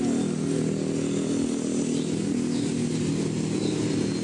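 A motorcycle engine running steadily, a continuous, even drone.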